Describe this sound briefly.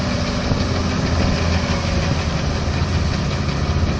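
Farm tractor's diesel engine running as it drives a rear rotary tiller through a flooded paddy field.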